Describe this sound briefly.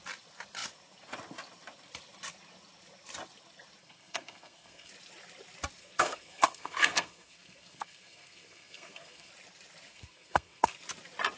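Machete chopping and splitting a green bamboo culm: irregular sharp cracks and knocks, several in quick runs. A faint steady trickle of water underneath.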